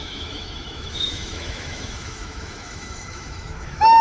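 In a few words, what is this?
train horn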